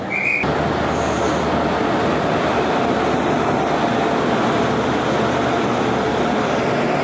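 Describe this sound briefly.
LNER InterCity 125 High Speed Train running past and pulling away: steady rumble of wheels on rail from its Mark 3 coaches and the diesel class 43 power car at the rear.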